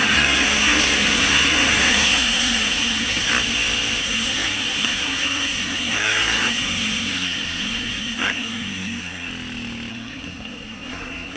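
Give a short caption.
Honda CRF230F dirt bike's single-cylinder four-stroke engine running under way, its revs rising and falling as the rider works the throttle, heard close from a helmet camera.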